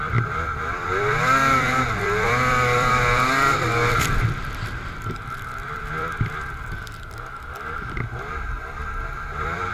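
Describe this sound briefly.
Snowmobile engine running while riding, its pitch wavering with the throttle.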